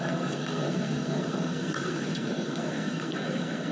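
Outdoor background murmur of distant voices, with one sharp pop about two seconds in, like a pickleball paddle striking the ball on a nearby court, and a few fainter pops.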